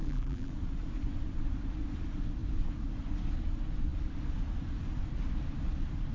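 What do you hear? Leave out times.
Steady, low rumble of wind and sea surf at the shore.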